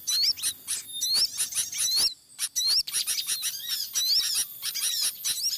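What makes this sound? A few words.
songbirds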